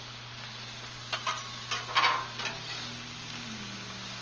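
Thinly sliced New York strip steak sizzling steadily on a Blackstone flat-top griddle, with metal spatulas scraping and clacking on the steel plate several times in the middle, the loudest about two seconds in.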